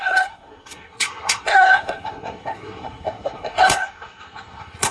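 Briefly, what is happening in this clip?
Sledgehammer blows striking a hot chisel held in tongs on an anvil, cutting red-hot chainsaw bar steel: about five sharp metallic strikes at uneven intervals, with short pitched calls between them.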